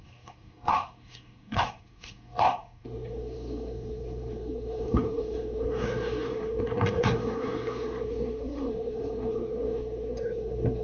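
Three loud, sharp knocks a little under a second apart, then a steady humming tone with faint rustling as pastry is pressed by hand into a fluted tart pan.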